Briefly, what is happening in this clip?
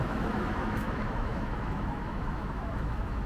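City street traffic: a steady hum of road noise.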